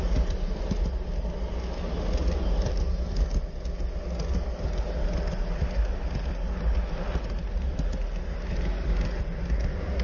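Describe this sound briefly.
G-scale model train rolling along its track, heard from a camera riding on one of the coaches: a steady low rumble of wheels on rail with frequent small clicks.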